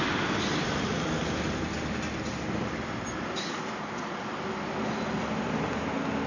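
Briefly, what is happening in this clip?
Diesel engines of heavy lorries and a TNSTC bus running under load as they crawl round a tight hairpin bend.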